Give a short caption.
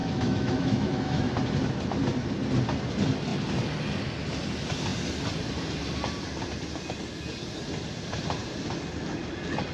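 Passenger train passing close by.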